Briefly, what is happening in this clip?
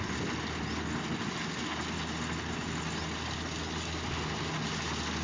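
Kubota rice combine harvester running.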